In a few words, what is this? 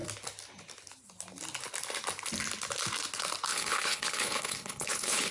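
wrapper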